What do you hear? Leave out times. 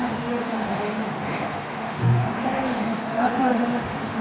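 Steady high-pitched insect chirring, with faint distant voices underneath and a few light clicks.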